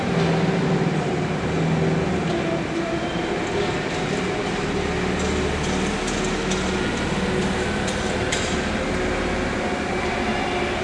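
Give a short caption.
1993 Zamboni ice resurfacer running as it drives across the ice: a steady machine hum with a low rumble underneath.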